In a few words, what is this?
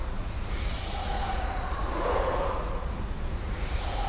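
breathing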